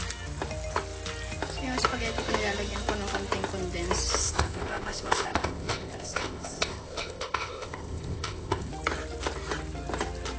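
Wooden spoon stirring and scraping through thick tomato spaghetti sauce with sliced hot dogs and ground pork in a frying pan, the sauce sizzling on the heat. Irregular soft clicks of the spoon against the pan run through it.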